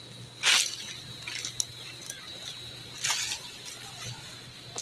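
Handfuls of granular fertilizer flung from a metal bowl, scattering onto the dry leaves and soil in short hissing swishes, the loudest about a second in and again just after three seconds.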